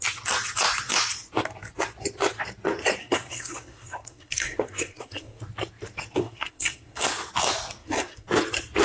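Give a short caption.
Close-miked eating: repeated crunchy bites and chewing in an irregular run.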